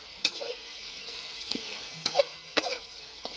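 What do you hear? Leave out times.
Catfish pieces sizzling in sauce in a large steel wok while a metal spatula stirs them, scraping and clinking against the pan.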